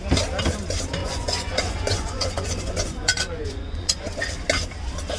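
Soya chaap pieces being stirred by hand in marinade in a stainless steel bowl, a metal scoop clicking and scraping against the bowl's side many times.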